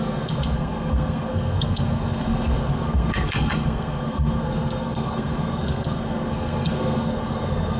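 Scattered clicks of a computer keyboard and mouse: about a dozen single clicks, with a quick run of three about three seconds in, over a low steady hum.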